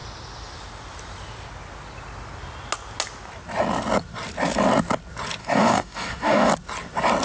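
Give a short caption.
Dry kindling being snapped and split by hand: scattered sharp cracks.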